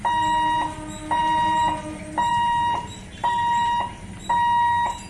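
Level-crossing warning hooter beeping in a steady single-pitched tone, about one beep a second, each a little over half a second long, signalling that the gate is closed for an approaching train. A fainter, lower steady tone sounds under the first two beeps.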